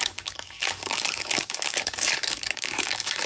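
Crinkling and tearing of a plastic trading-card hanger pack wrapper as it is handled and opened, a dense run of irregular crackles.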